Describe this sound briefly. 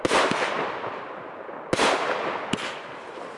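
Primed Pyrotechnics Loaded Dice, a 16-shot consumer firework barrage cake, firing shot after shot.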